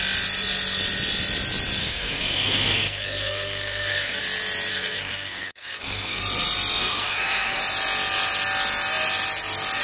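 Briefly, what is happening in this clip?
A steel knife blank is ground on a spinning abrasive disc driven by an electric motor, making a steady grinding hiss over the motor's hum.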